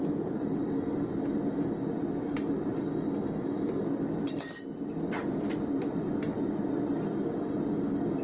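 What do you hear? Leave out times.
Hand hammer striking a spring fuller on a red-hot 24mm round steel bar on the anvil, fullering a groove.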